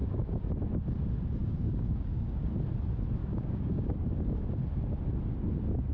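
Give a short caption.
Wind buffeting the microphone of a camera on the hood of a moving car, a steady low rumble with road noise underneath.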